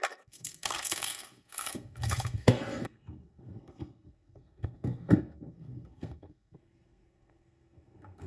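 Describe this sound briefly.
Lego Technic plastic beams and pins clicked and pressed together by hand.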